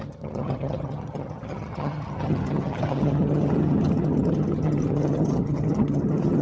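Golf cart riding along a road: a low, steady rumble of the ride with no distinct motor tone, growing louder about two and a half seconds in and holding steady from there.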